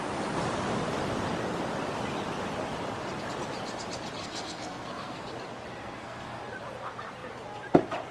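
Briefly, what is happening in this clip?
Surf washing onto a beach.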